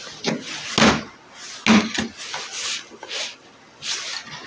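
Handling noise on a wooden workbench as an oil feed pipe and oil can are picked up and positioned: two sharp knocks a little under a second apart, with small clicks and brief rustles after them.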